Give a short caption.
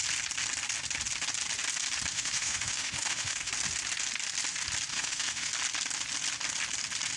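Large bonfire of wooden boards burning, with a dense, steady crackle of many small pops over the rush of the flames.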